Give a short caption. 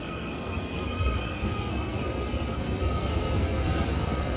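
Merseyrail Class 777 electric multiple unit pulling out of an underground station platform and gathering speed. It makes a deep rumble with a steady faint whine, and grows louder as the carriages pass.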